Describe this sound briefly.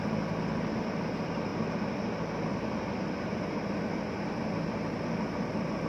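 Diesel engine of a JCB 3DX backhoe loader running steadily while its backhoe arm digs into the hillside.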